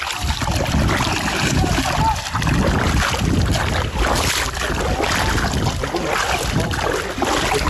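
Wind buffeting the microphone, with shallow seawater sloshing and splashing around wading legs.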